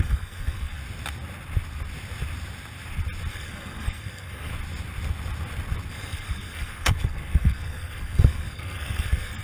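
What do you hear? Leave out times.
Wind rushing over the microphone and mountain bike tyres rolling fast over a dirt trail, with frequent sharp knocks and rattles as the bike hits bumps.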